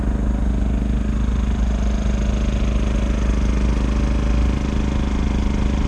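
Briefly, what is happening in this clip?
Boat engine running at a steady speed under way, a constant low drone.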